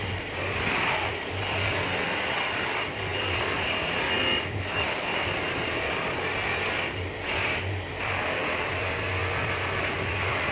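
Electric polishing motor running steadily with a hum, its buffing wheel making a rushing hiss against an aluminium motorbike wheel hub. The hiss drops away briefly several times as the hub is lifted off and turned to a new spot.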